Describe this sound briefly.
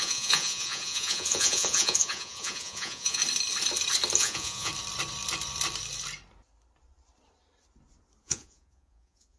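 Roulomat Senior 60 coin-counting machine running: its motor runs while coins rattle and click rapidly through the spinning bowl and counting head.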